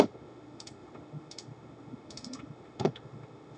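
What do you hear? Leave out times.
Scattered clicks of a computer mouse and keyboard.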